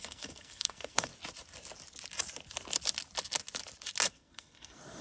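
Campfire crackling: irregular sharp pops and clicks of burning wood, with two louder pops. The crackling fades out near the end, giving way to a steady outdoor hiss.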